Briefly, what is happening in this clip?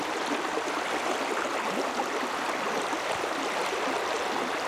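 A shallow, fast river riffle: broken white water running over the stream bed in a steady, even rush.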